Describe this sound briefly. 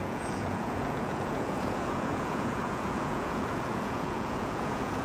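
Steady traffic and road noise from passing vehicles on a city street.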